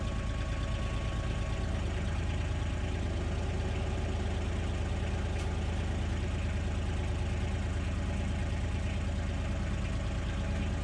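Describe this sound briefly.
Tractor engine running steadily at low speed while the tractor is reversed to line its three-point hitch quick-attach frame up with the ballast box.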